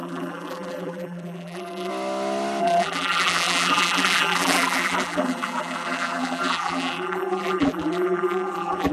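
BMW E36 rally cars at full throttle on a tarmac stage, engines revving high and changing up through the gears. The pitch holds steady for about a second near the start, then climbs again in several rises, each broken off sharply.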